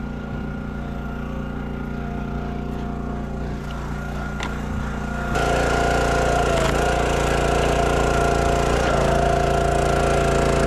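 The small gas engine of a log splitter running steadily, getting abruptly louder about halfway through.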